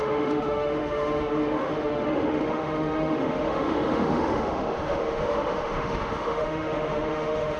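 Zugo electric bike under way: its motor gives a steady hum made of several tones, over tyre noise, with wind buffeting the microphone in a low rumble.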